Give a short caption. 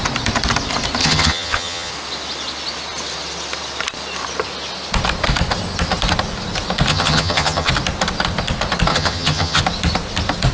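Rapid typing keystrokes, a dense run of clicks over a low hum.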